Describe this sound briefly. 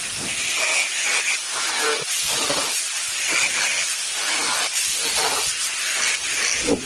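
A steady high hiss.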